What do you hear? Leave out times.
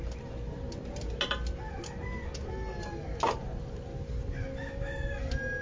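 A rooster crowing, its call ending on a long held note.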